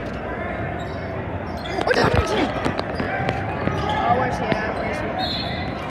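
Crowd voices and chatter echoing in a school gymnasium during a basketball game, with short knocks of the ball bouncing on the hardwood court. The crowd gets a little louder about one and a half seconds in.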